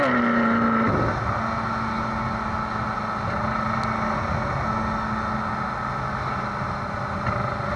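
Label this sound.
car exhaust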